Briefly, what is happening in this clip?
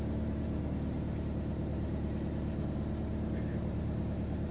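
A fishing boat's engine running in a steady low drone.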